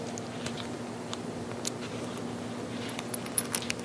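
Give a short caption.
Small metal parts of a Singer 15-91 bobbin winder assembly, a screw, spring and steel pieces, clicking and clinking lightly as they are handled and fitted together by hand. The clicks are scattered and irregular, over a faint steady hum.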